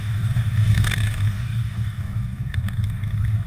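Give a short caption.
Rallycross car driven hard on a loose dirt course, heard from inside the cabin: a steady, loud engine and road drone whose pitch rises and falls with the throttle.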